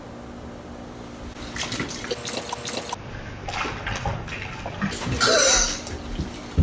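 Water poured onto a sleeping person on a fabric couch, splashing, starting about two seconds in. The loudest moment comes about five and a half seconds in, and a dull thump follows near the end.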